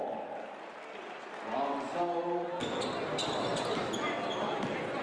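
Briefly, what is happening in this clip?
Live basketball game sound in a large gym: the ball bouncing on the hardwood court amid the voices of players and spectators, with the sound changing abruptly at several cuts.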